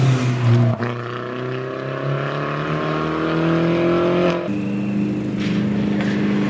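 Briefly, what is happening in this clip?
Mini Cooper S rally car's turbocharged four-cylinder engine driven hard on a stage, its note rising and falling again and again as it accelerates, shifts and brakes for corners.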